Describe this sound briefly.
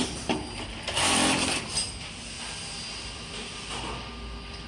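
Brother AML-430H automatic multiple-label sewing machine at work: clattering from its label-feeding unit.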